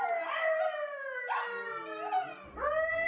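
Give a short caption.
A man and a poodle howling together.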